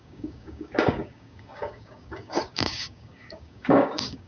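Scattered clicks, knocks and rustles of hands handling a small RC speedboat's plastic hull in its foam packaging, with a sharp click a little before three seconds in and another about four seconds in.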